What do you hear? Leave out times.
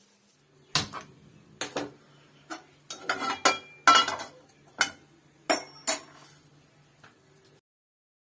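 Metal cookware clattering on a gas stove.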